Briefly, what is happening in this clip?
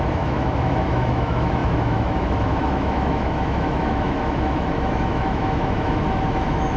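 City bus engine and drivetrain heard from inside the passenger cabin while the bus is under way.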